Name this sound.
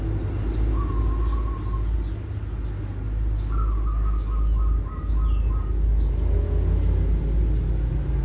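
rumble and birds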